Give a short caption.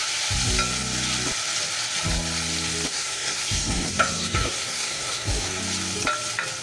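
Chopped onion and garlic sizzling in hot oil in a glass pot, stirred with a spatula, with a few light scrapes and taps against the pot.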